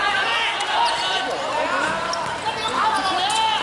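Football players and onlookers shouting and calling out during five-a-side play on a hard outdoor court. A sharp thud of the ball being kicked on the court comes about halfway through.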